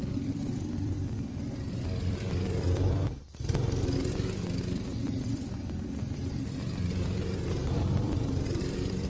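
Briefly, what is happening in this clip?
Gasoline walk-behind lawn mower running while cutting grass, its small engine rising and falling in loudness as the mower is pushed toward and away.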